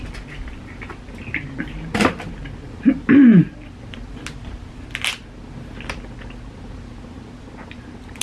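Snow crab leg shells being cracked and snapped apart by hand: scattered sharp cracks and clicks, a few seconds apart. About three seconds in there is a brief falling 'mm' from a voice, the loudest sound here.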